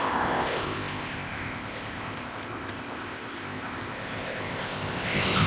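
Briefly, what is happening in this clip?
Street traffic.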